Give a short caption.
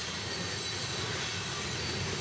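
Loaded CSX coal train's hopper cars rolling past, a steady loud noise of steel wheels on rail, with faint thin high-pitched wheel squeal on top.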